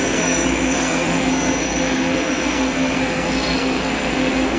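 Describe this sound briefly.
Korail electric subway train coasting and braking to a stop at the platform, heard through the platform screen doors.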